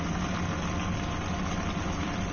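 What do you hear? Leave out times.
Bangus (milkfish) pieces sizzling as they pan-fry in oil, a steady hiss.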